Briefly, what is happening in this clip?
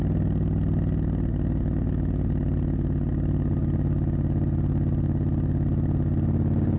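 Triumph Scrambler 1200 XC's 1200 cc parallel-twin engine running steadily as the motorcycle cruises, heard loud and close from the rider's position.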